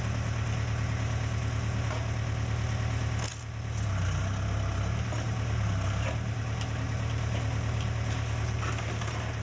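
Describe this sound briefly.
Case backhoe loader's diesel engine running steadily while the backhoe bucket tears into a wooden garage roof. Timber cracks and splinters several times over the engine.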